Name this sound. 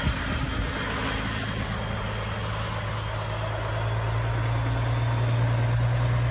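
truck engine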